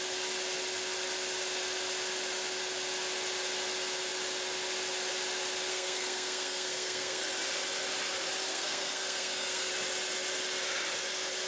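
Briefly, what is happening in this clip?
Router spindle on a Mostly Printed CNC machine running steadily as its small bit cuts a curved profile into a wooden sheet: an even whine over a steady hiss.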